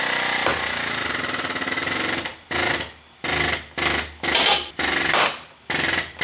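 Frame rack pulling tower's hydraulic pump chattering as it pulls the chain taut on a pulling bracket bolted to the door pillar's hinge mount. It runs steadily for about three seconds, then in a series of short bursts of about half a second each as the pull is eased on a little at a time.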